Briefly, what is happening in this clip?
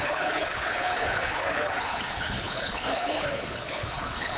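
Live game sound of a basketball being dribbled and bounced on a hardwood court, with many short thuds, under indistinct shouting and chatter from players and spectators, echoing in a large gym.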